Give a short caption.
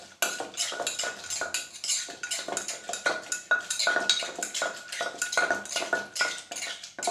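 Metal spoon clinking and scraping rapidly against the inside of an earthenware mortar, mixing pickled bamboo shoots with seasonings, with a faint ringing tone under the clinks.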